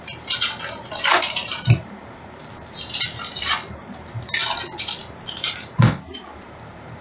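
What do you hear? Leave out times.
Packs of 2018-19 Upper Deck SP Authentic hockey cards being opened and handled: irregular crinkles and rustles of the foil wrappers and cards, some in quick clusters.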